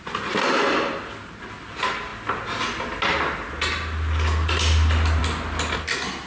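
Handling clicks and knocks as a front fender is fitted between a scooter's fork legs, with a tool tapping against it. The loudest knock comes about half a second in, and smaller clicks follow every second or so. A low hum sounds for about two seconds in the middle.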